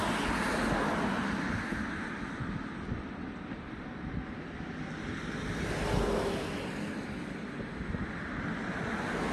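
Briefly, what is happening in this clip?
Road traffic.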